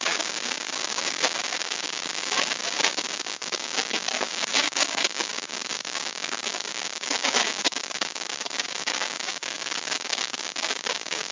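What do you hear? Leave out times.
Compact trim router running and cutting a deep mortise in wood: a steady rushing noise with a fine crackle of chips being cut.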